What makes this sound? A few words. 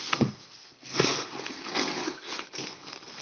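packing paper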